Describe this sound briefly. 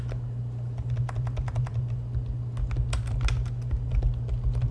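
Typing on a computer keyboard.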